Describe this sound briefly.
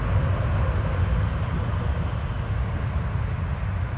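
Jet engines of a twin-engine wide-body airliner on its landing rollout on a wet runway, with reverse thrust throwing up spray.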